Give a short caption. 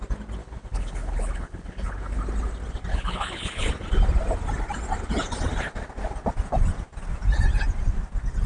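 Wind buffeting a clip-on lavalier microphone with a furry windshield: an uneven, gusty low rumble with rustles, dropping out briefly a few times.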